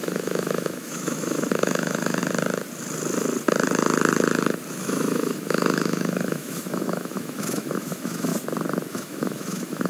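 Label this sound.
cat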